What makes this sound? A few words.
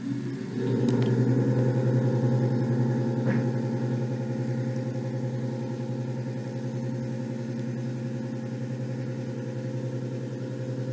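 model train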